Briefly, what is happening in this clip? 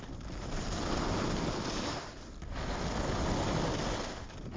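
Skis scraping over hard, crunchy snow on a downhill run, mixed with wind rushing over the microphone.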